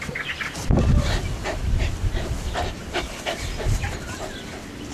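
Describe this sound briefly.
Birds chirping and calling, over scattered clicks and handling sounds as dough is worked by hand in an enamel bowl.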